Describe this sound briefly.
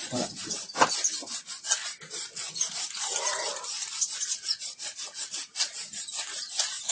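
Aerosol spray-paint can (Shogun Z) in use: a long run of fast, even rattling, typical of the can being shaken to mix the paint.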